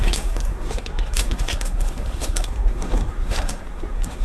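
Small foil blind bag crinkling and tearing as it is worked open by hand: irregular short crackles, clustering a little near the end.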